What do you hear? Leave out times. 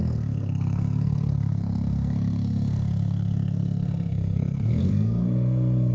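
Car engines running steadily, with the pitch sweeping up and down several times as the Mazda RX-8 with its catalytic converter cut off is driven around and up onto a trailer.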